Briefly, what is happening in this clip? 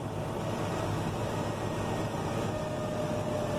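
A 50-plus-year-old tram running along a road: a steady engine drone with a faint whine.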